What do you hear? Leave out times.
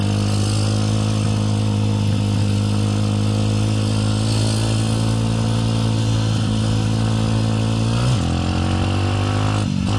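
Motorcycle engine running steadily under way.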